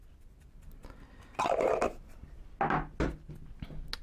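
Salt shaken from a container onto raw meat on a baking tray of potatoes: two short scratchy bursts, about one and a half and three seconds in, with a small click near the end.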